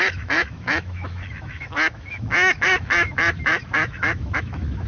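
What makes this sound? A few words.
duck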